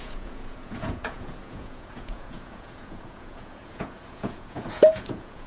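Scattered knocks and clatter of objects being handled, with one short, sharp ringing clink about four and a half seconds in.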